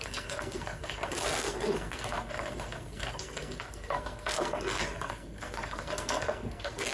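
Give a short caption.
Spatula scraping and pressing blended corn pulp through a wire-mesh sieve, a faint, irregular run of short wet scrapes and rubs.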